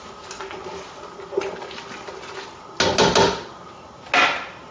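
Cookware and a spoon handled at a stockpot on a gas stovetop: faint light scraping, then a short clatter about three seconds in and one sharp knock, the loudest sound, just after four seconds.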